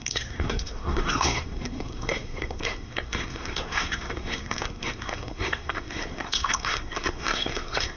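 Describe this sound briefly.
Close-miked chewing and crunching of chocolate-covered potato chips, with irregular sharp crunches throughout.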